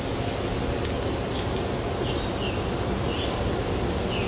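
A bird chirping: several short, high chirps a fraction of a second to a second apart, over a steady low background rumble.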